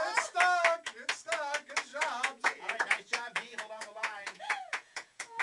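Several people laughing loudly together, broken by quick sharp claps.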